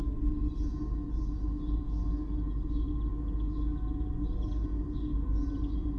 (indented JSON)
{
  "title": "from/behind window, Mladinska, Maribor, Slovenia - saturday noon siren, pigeons, swallows, glass bowl",
  "date": "2014-05-03 12:00:00",
  "latitude": "46.56",
  "longitude": "15.65",
  "altitude": "285",
  "timezone": "Europe/Ljubljana"
}